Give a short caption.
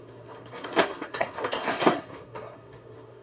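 Kitchen utensils being handled.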